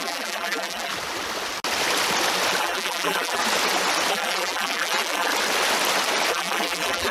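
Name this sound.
creek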